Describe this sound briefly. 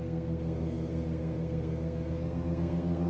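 Twin six-cylinder Lycoming O-540 piston engines and propellers of a Britten-Norman Islander droning steadily on short final, heard from inside the cabin.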